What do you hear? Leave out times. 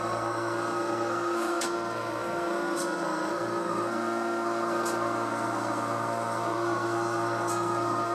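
A motor running with a steady hum of several fixed tones. Two short knocks break in.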